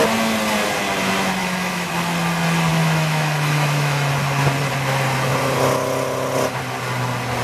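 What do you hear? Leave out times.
Seven-style open-cockpit race car's engine heard on board under load at high speed.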